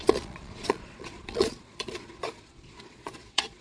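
Metal spoon stirring a dry-roasting fish mixture in an aluminium pot, scraping and clinking against the pot's side and bottom about five times at irregular intervals.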